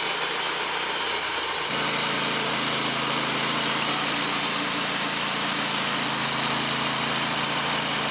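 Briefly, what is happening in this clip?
Wood-Mizer hydraulic portable bandsaw mill running steadily, its engine humming under the hiss of the band blade cutting through a red oak log.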